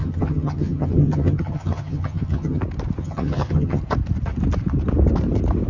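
Hoofbeats of a ridden horse moving along a packed dirt road: a steady run of short, sharp hoof strikes.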